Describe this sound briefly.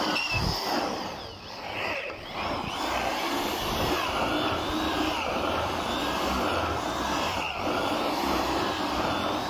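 Electric hand drill running, its bit boring into the lock of a motorcycle's fuel-tank cap to drill out a cap that won't open.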